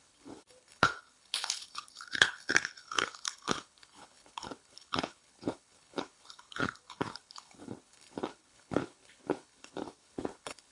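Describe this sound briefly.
Close-miked biting and chewing of a chunk of 'Giant' (Исполин) eating chalk.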